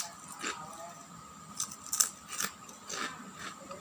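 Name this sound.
crackers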